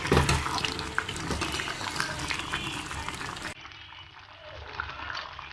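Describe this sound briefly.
Wooden spoon stirring thick, saucy cocoyam porridge in a pot, with wet clicks and squelches.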